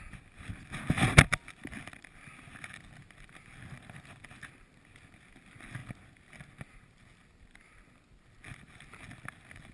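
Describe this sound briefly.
Skis running through deep powder snow, a steady soft swishing that rises and falls with the turns.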